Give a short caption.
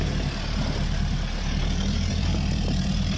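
Land Rover Defender 90's engine running at low revs as it crawls up a rocky track, with a couple of sharp knocks as it works over the rocks.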